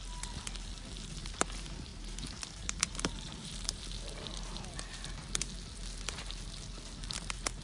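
Flour-dredged calf liver sizzling in a cast iron skillet over campfire coals, a steady hiss with sharp pops and crackles scattered through from the fire and the hot fat.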